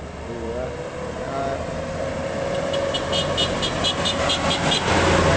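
A bus engine growing steadily louder as the bus draws up and passes close by, over general road traffic. For about two seconds midway there is a rapid high ticking.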